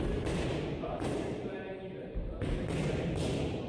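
Boxing gloves punching heavy bags and pads, several irregular thuds.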